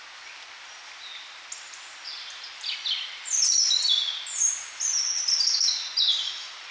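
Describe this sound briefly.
Small songbirds chirping and calling, many short high calls scattered throughout.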